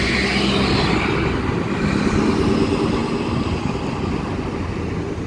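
A distant engine drone, faint and steady, that slowly fades away.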